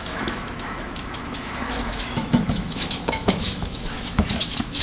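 A 4-week-old Maltese puppy moving about in a wire crate: scattered light taps, scratches and knocks, busier and louder from about halfway through.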